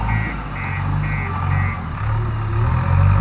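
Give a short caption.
JCB 3DX backhoe loader's diesel engine running under changing load as the front loader bucket scoops, pushes and dumps soil, with scattered clanks and knocks. A reversing alarm beeps in two short runs while the machine backs up.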